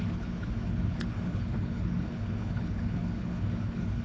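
A steady low hum of background machinery, with one faint click about a second in as the engine oil dipstick is pulled and wiped.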